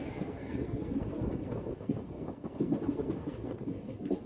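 Passenger train's rear coach rolling past and moving away, with steady rumble and irregular wheel clicks over the rail joints.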